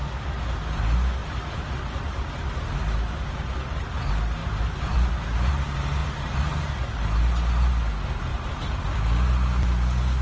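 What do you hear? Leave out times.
Large diesel truck engine idling: a low, continuous rumble that swells and eases.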